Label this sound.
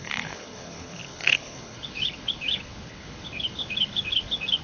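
bird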